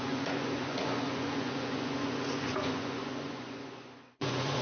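Steady electrical hum of a kitchen appliance, with a few light clicks. It fades away to silence about four seconds in, then comes back abruptly.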